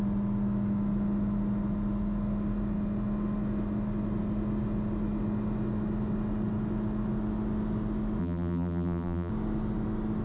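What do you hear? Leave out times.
Fiat Panda's 1.1-litre four-cylinder petrol engine under sustained acceleration, its note climbing slowly in pitch as the car gains speed, over steady road and wind noise.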